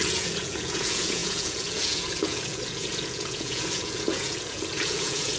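Beef curry sizzling steadily as it is fried down in an aluminium pressure cooker and stirred with a wooden spatula. The spatula knocks lightly against the pot twice.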